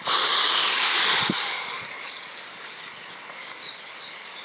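A long breathy exhale close to the microphone, starting suddenly and fading over about a second and a half, with a small click near its end; afterwards only faint chirping in the background.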